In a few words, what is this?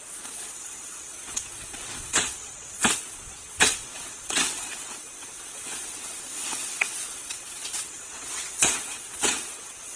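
chopping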